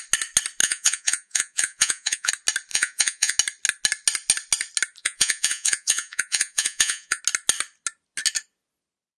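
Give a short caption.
Eggs rattled together, their shells clicking against each other.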